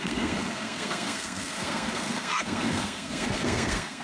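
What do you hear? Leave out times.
Sledge runners sliding fast over packed snow on a downhill run, a steady rushing noise mixed with wind on the microphone.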